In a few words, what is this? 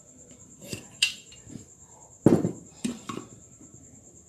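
try square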